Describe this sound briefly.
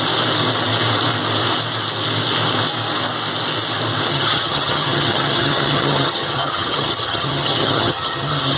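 Potato sticks sizzling steadily as they fry in hot oil in a metal kadai, with a utensil clicking and scraping against the pan now and then as they are stirred.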